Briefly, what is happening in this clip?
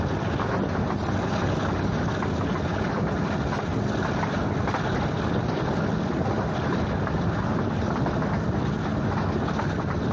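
Passenger train running: a steady, unbroken rumble with wind blowing across the microphone.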